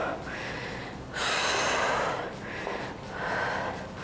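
A woman breathing hard after a set of exercise: three heavy, noisy breaths, the longest and loudest about one and a half seconds in.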